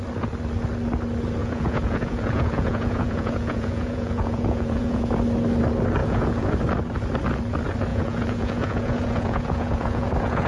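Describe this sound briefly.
Pontoon boat's motor running steadily underway, with wind buffeting the microphone and water rushing past the hull.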